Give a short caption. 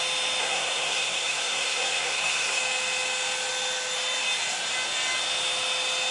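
Revlon One-Step hot-air brush dryer running on the cool-shot setting: a steady rush of air with a steady motor whine, its bristles rubbing through the hair as it is brushed.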